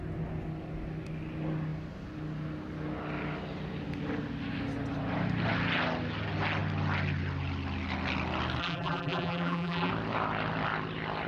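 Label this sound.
aircraft engine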